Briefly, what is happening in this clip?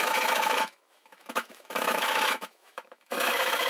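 Hand jab saw sawing a round hole through a drywall ceiling.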